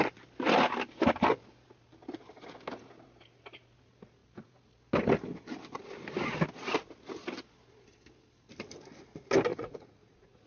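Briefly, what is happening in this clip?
Hard plastic tool case being handled and opened: rubbing and scraping on the plastic in several short bursts.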